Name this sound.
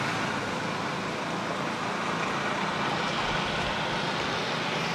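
motor vehicle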